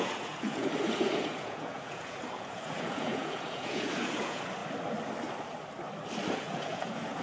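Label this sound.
waves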